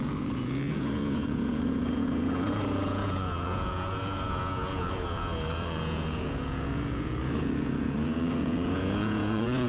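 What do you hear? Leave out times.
Dirt bike engine heard from on board the bike, revving up and falling back again and again as it is ridden hard around a motocross track.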